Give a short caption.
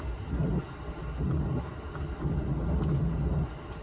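Shinano Railway SR1-series electric train running along the track, heard from the driver's cab.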